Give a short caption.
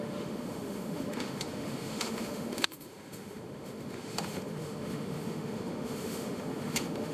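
Running noise heard inside a VB2N commuter coach: a steady low rumble of the wheels on the track, with scattered sharp clicks.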